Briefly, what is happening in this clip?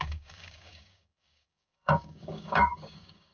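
A few short knocks and clatters of things being handled on a wooden workbench.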